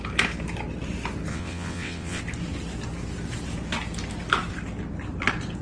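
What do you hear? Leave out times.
Alaskan Malamute chewing raw meat and bone.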